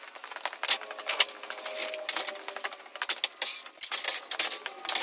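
Irregular light clicks and clatter as the front grille of a Ford pickup is unclipped and pulled off by hand.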